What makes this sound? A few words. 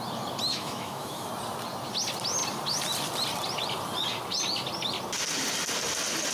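birds, wood fire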